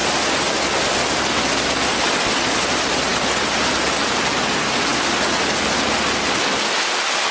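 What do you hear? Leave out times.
Loud, steady rush of wind over an outside-mounted camera on an Aviat Husky in flight, with the low, steady drone of its engine and propeller underneath.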